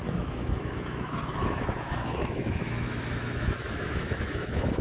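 Wind rumbling and fluttering on the microphone, over a low steady hum.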